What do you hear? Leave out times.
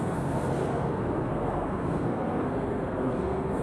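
Steady low rumble of vehicle engines with a faint hum, holding at an even level, and a few faint hisses above it.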